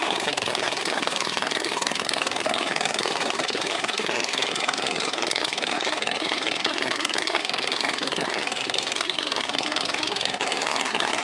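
Engine of a cross-river sampan running steadily with a fast, even chugging beat.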